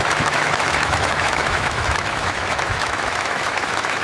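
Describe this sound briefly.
Crowd applause.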